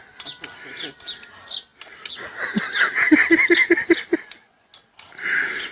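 A person laughing in a quick run of about six ha-ha bursts about three and a half seconds in, with shorter, fainter bursts of sound before and after.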